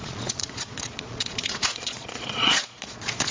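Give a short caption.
A parcel box being opened by hand.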